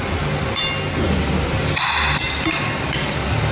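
Metal fork clicking and scraping against a plate while picking up rice, half a dozen sharp clinks with a short scrape about halfway through, over a low steady hum.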